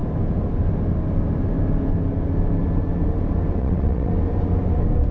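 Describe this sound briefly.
Alexander ALX400 DAF DB250 double-decker bus under way, its engine and drivetrain heard from the lower deck as a low rumble with a whine.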